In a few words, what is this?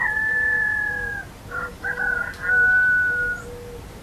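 rooster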